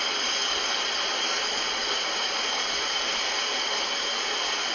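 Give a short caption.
Small saddle-tank steam locomotive giving a loud, steady hiss of escaping steam, with no exhaust beat.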